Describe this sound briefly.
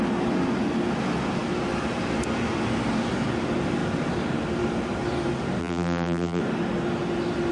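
Boeing 787-8 Dreamliner's jet engines at taxi idle as the airliner taxis past.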